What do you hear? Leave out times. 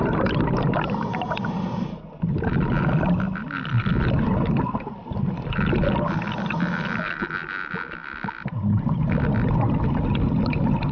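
Muffled underwater water noise picked up by a camera in its housing.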